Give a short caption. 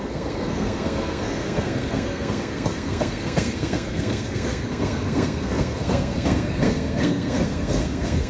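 Freight cars of a long train rolling past at close range, from tank cars to boxcars to covered hoppers. Steel wheels rumble steadily on the rails, with scattered clicks and clacks from the wheels over the rail joints.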